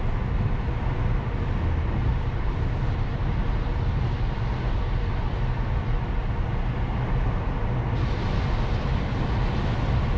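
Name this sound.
car road noise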